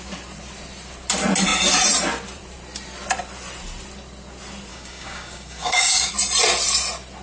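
Spoon scraping and clinking against cookware while food is dished out: a short scraping clatter about a second in, then two sharp clinks about five and a half seconds in.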